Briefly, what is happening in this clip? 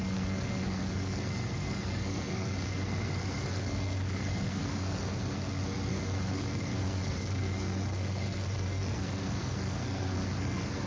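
Cabin drone of a Cessna 208 Grand Caravan's single Pratt & Whitney PT6A turboprop engine and propeller at climb power after takeoff: a steady, loud hum with a low propeller tone and a thin high whine over it.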